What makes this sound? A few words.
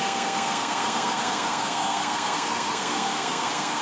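background noise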